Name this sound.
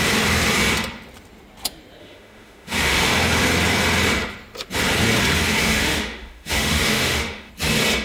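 car starter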